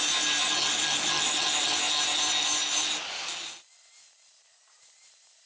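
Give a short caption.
Angle grinder with an abrasive disc grinding rust off the steel of a meat cleaver, throwing sparks.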